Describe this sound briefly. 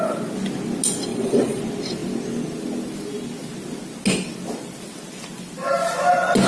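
Small metal fishing-reel parts and tools being handled on a work surface: a few sharp clicks.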